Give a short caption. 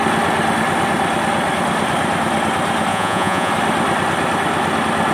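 Truck-mounted mobile rice mill running steadily, its engine and huller making a constant drone while padi is milled into rice.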